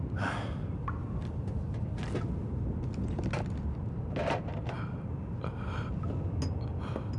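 Rummaging through a doctor's bag: scattered clicks, light clinks and rustles of items being moved by hand, over a low steady room hum.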